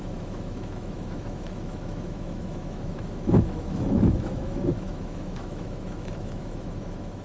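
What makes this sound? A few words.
rain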